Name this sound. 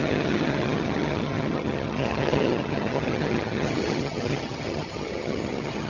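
sea waves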